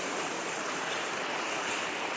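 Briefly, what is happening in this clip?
Steady rushing hiss of water running through a railway tunnel, echoing off the tunnel walls.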